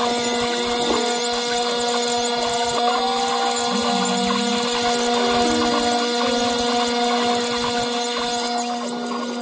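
Small CNC router cutting pink foam board: a steady spindle whine under the shifting, warbling whine of its stepper motors as the bit moves along the path. It drops a little quieter near the end.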